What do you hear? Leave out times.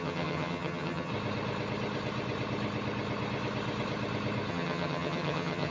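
A boat's engine running steadily under way: a loud, even drone with a fast, regular firing beat.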